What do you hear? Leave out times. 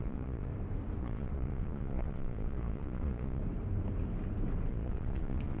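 Boat engine running in a steady drone, mixed with wind and water noise.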